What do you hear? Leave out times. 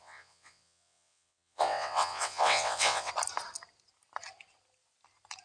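Young macaques chewing broccoli and carrot.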